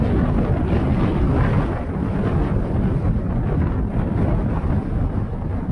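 A moving car's steady road and wind noise: a low rumble with a fainter hiss above it.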